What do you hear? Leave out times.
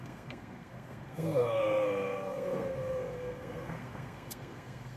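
Steady low hum inside a car idling at a traffic light.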